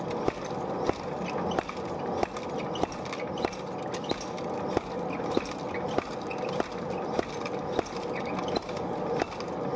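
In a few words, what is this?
treadle hammer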